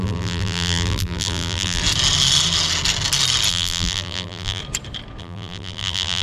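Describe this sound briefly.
Zip-line pulley running along the steel cable.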